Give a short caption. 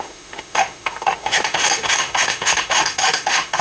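Light, sharp clicks and rattles of small hard objects being handled.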